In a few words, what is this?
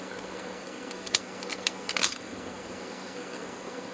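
cassette player casing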